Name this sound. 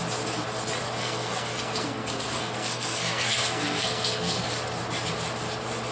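sandpaper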